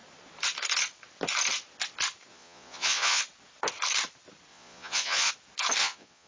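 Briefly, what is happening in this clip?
Mosin-Nagant bolt action being worked by hand to chamber cartridges from the magazine: repeated short metallic clacks and slides as the bolt handle is lifted, drawn back, pushed forward and turned down, in about nine quick bursts. The extractor has been polished to ease it over the cartridge rims, and the bolt runs fairly smoothly.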